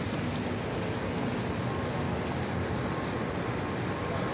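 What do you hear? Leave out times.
Steady hum of city road traffic, an even wash of noise with no single vehicle standing out.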